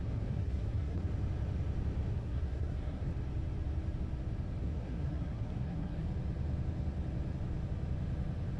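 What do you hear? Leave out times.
Mercedes-Benz Citaro C2 LE city bus's diesel engine running steadily with an even low drone.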